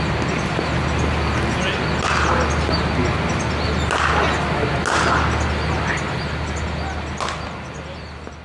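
Cricket bat striking the ball in the practice nets: four sharp wooden cracks, a second or two apart, over a steady low hum. The sound fades away near the end.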